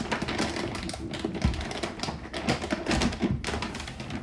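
Heavy-duty plastic wrapping crinkling and crackling as it is handled and pulled away by hand, with a dull thump about one and a half seconds in.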